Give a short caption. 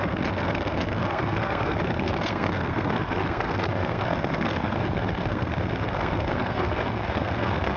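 Unlimited hydroplane's turbine engine running steadily at race speed, heard from an onboard camera mounted just behind its exhaust stack, mixed with wind and spray buffeting the microphone.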